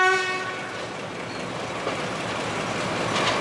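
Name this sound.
diesel locomotive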